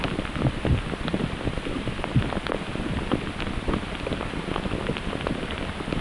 Vaikutėnai, Lithuania, melting snow
Vaikutenai mound. Little islands of last snow melting on the sun. Contact microphones buried under the snow...